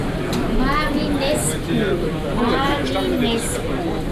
Vienna airport, arrival hall, ambience